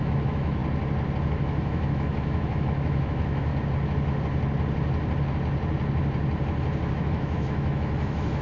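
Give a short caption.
Cummins ISL9 inline-six diesel engine of a NABI 40-SFW transit bus, heard on board, running with a steady hum.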